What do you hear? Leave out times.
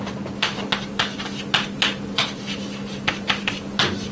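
Chalk writing on a blackboard.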